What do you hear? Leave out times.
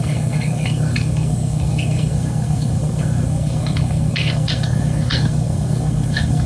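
Scattered small clicks and taps as lamp parts are handled and fitted during rewiring, over a steady low hum.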